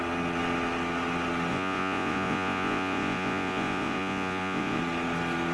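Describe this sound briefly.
25 hp outboard motor driving a boat at speed, a steady engine note.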